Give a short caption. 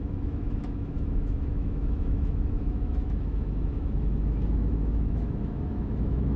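Volvo B7RLE bus's six-cylinder diesel engine running with a deep rumble through its ZF automatic gearbox.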